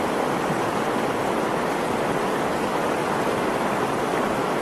The sound of water streams, Very hot weather
Zoom H2n MS+ XY
Taitung County, Taiwan, 7 September 2014